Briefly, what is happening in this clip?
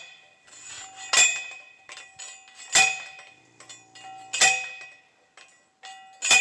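Metal fence post being pounded into the ground.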